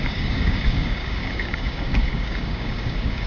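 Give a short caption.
Small boat out on the water: a steady low wind rumble on the microphone, with a few sharp knocks or clicks scattered through.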